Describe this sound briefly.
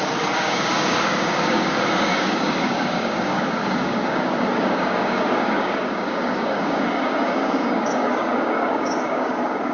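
Airbus A319 airliner's jet engines at takeoff power as it lifts off and climbs out.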